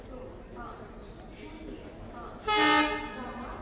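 An arriving train's horn giving one short, loud blast of under half a second, about three seconds in, over the steady chatter of a waiting crowd.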